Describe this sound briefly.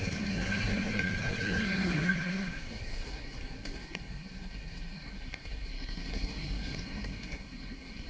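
Polaris Scrambler 850 ATV's twin-cylinder engine revving up and down in repeated surges while crawling through a rocky creek.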